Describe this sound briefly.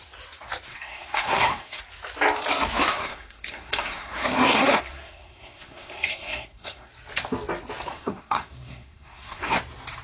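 Steel trowels scraping and slapping wet plaster onto a block wall in irregular strokes.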